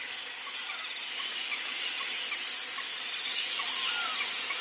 cologne, stadtgarten, parkradio installation
temporäre parkradio installation im rahmen von plan06 - artist: fs
project: klang raum garten/ sound in public spaces - in & outdoor nearfield recordings
6 May 2008, 21:56